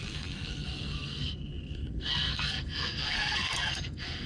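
Spinning reel cranked by hand, giving a rasping whir in two short bursts, a little after two seconds and around three seconds in, over a steady low rumble.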